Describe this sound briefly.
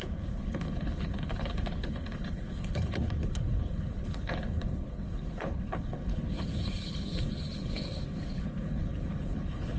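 Low rumble of wind on the microphone and water against a kayak hull, with scattered sharp clicks and knocks.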